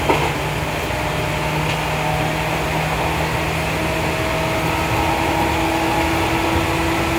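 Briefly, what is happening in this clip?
Seibu 2000 series field-chopper-controlled electric train running at speed, heard inside the passenger car: a steady rumble of wheels on rail under a traction-motor hum that slowly rises in pitch.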